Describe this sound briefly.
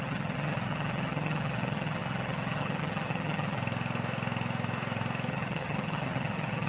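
Small engine running steadily at a constant speed.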